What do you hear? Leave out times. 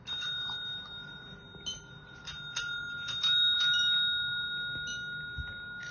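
Chrome service bells struck several times by cats' paws, each ding ringing on in a steady high tone.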